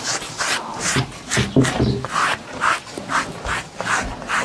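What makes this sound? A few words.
horse brush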